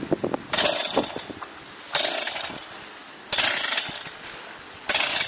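Small two-stroke engine of a homemade soil auger being pull-started: four sharp recoil-starter pulls about a second and a half apart, each dying away without the engine settling into a steady run.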